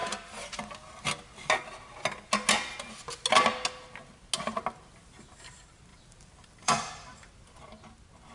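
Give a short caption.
Metal exhaust springs being unhooked from a snowmobile's Y-pipe with a spring-puller tool: scattered metallic clinks and scrapes, with a few sharp clinks that ring briefly.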